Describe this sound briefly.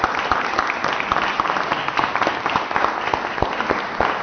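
Audience applauding.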